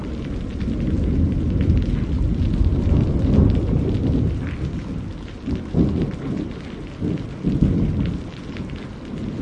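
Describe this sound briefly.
Heavy rain hissing steadily, with thunder rolling in several low rumbling waves that swell and fade.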